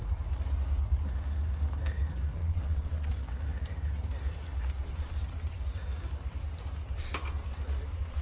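Steady low rumble of a ride on a bicycle, with faint voices in the background and one sharp click near the end.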